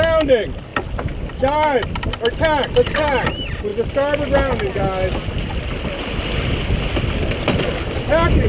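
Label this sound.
sailboat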